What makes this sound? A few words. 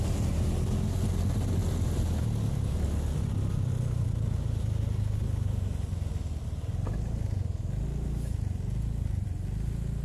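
motorcycle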